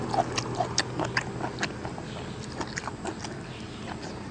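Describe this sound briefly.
Close-up mouth sounds of a man eating raw shrimp.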